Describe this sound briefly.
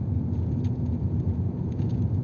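Car driving, heard from inside the cabin: steady engine and tyre rumble with a faint hum, and frequent small rattles and clicks.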